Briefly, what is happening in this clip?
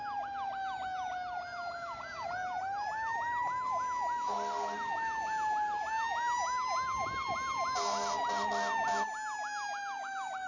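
Fire engine sirens: a slow rising-and-falling wail together with a fast yelp, broken by several loud horn blasts, as the engine passes.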